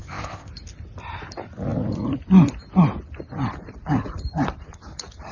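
Puppy growling in short bursts, about two a second from roughly one and a half seconds in, while it bites and tugs at the trainer's forearm bite sleeve.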